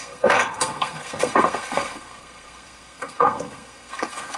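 Metal hand tools and parts clanking and clinking on a workbench. A sharp metallic clank that rings briefly comes about half a second in, followed by several lighter clinks and knocks.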